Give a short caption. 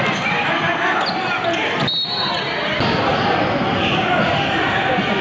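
Live game sound in a large gym: many voices of spectators and players talking and shouting, echoing in the hall, with a basketball bouncing on the hardwood court.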